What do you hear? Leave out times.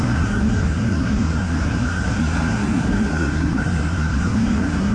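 Pipistrel Sinus motorglider's engine and propeller running steadily in flight after takeoff, a constant drone with wind rushing over the wing-mounted camera's microphone.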